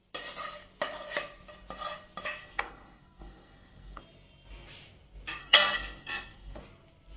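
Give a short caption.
A plastic spatula scraping and stirring sambar in a nonstick pan, with repeated clinks and scrapes against the pan.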